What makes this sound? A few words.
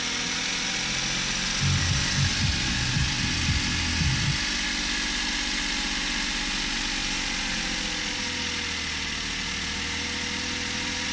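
car engine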